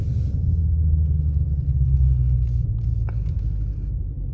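Dodge Scat Pack's 392 HEMI V8 running at low revs, a steady deep rumble heard from inside the cabin as the car creeps along at walking pace.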